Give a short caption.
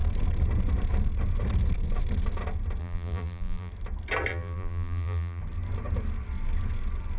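A Jeep driving slowly along a dirt trail, heard from a hood-mounted camera: a continuous low rumble of engine, tyres and wind on the outside microphone. Short knocks and rattles come through over bumps.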